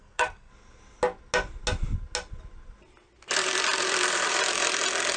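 A hammer strikes a nail used as a punch on the bumper's steel support, about seven quick metallic knocks. About three and a half seconds in, a cordless drill starts and runs steadily, working into the steel.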